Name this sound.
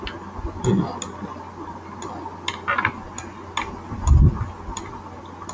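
ticking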